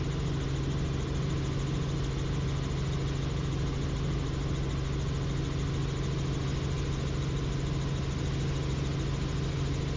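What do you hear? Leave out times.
Helicopter in flight: the rotor and engine run at a steady, unchanging level, with a strong low hum and a few fixed higher tones.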